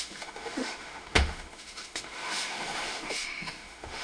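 A heavy portable power station being gripped and turned on a tiled floor: faint rubbing and shuffling, with one dull knock about one and a half seconds in as the unit or its plastic handle bumps.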